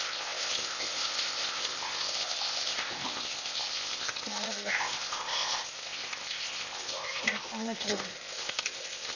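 Chopped onion sizzling and crackling in hot oil in an aluminium pot, with a metal spatula stirring and scraping through it.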